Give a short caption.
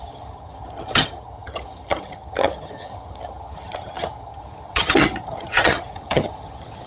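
Scattered handling noises: knocks, clicks and rustles of cardboard boxes and decorations being picked up and set down on a table.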